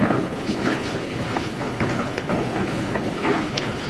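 Footsteps and scattered knocks on a stage floor, irregular, over a steady noisy background.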